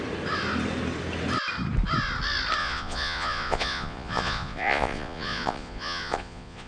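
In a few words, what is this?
crow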